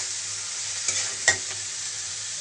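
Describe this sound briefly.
Chopped tomato and spice masala sizzling in a metal karahi while a spatula stirs it, with a few sharp knocks of the spatula against the pan.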